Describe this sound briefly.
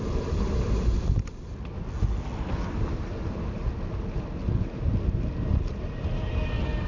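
Wind buffeting the microphone of a handlebar-mounted camera on a moving road bike, with tyre noise from the wet road.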